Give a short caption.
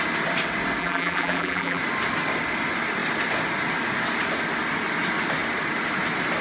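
Rebuilt wartime Bombe code-breaking machine starting up and running: its electric motor drives the rows of drums round, cycling through Enigma rotor positions in search of a possible setting.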